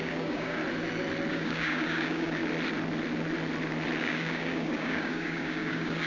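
Light single-engine propeller aircraft in flight, its engine droning steadily.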